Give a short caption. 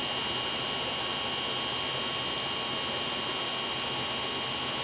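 Steady, loud machinery noise with a constant high-pitched whine on top, unchanging throughout.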